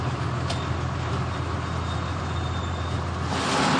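Food truck's engine and road noise heard from inside the cab while driving, a steady low drone.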